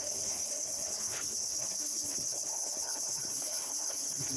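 A steady, high-pitched insect chorus with a fine rapid pulse.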